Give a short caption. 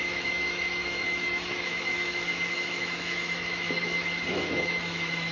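Steady machine hum, like a motor or fan running, with a constant high whine over it.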